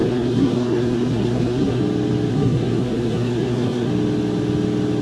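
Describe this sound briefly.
A machine's steady hum with a broad hiss, heard from inside the car.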